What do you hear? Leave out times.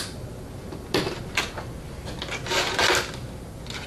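Sharp plastic clicks and snaps as a small flathead screwdriver pries back the retaining tabs and pops a reed switch out of a refrigerator's plastic hinge cover.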